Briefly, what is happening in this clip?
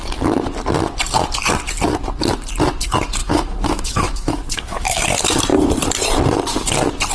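Ice being bitten and crunched in the mouth, close to the microphone.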